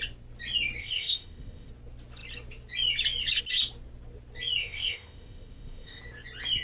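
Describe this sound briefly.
Green-cheeked conure calling.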